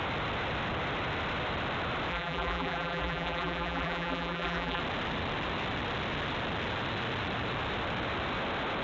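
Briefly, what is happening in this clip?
Steady, loud rushing hiss at an unchanging level, with no clear motor tone, on an RC plane's FPV flight recording.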